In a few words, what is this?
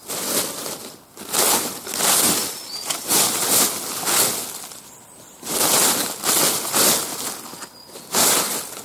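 footsteps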